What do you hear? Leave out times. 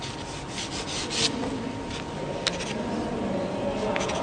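Pencil sketching on watercolour paper: short, light scratchy strokes, a dozen or so scattered irregularly, as a portrait's outline is drawn.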